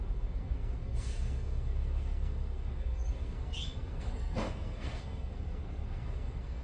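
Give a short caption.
Double-decker bus's engine running with a steady low rumble, heard from inside the upper deck as the bus pulls into a stop.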